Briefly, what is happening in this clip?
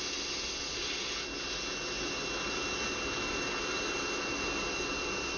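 Steady, loud hiss of a Waterlase dental laser handpiece and dental suction at work on a child's lip frenum, the air-water spray hissing over a steady high-pitched whistle.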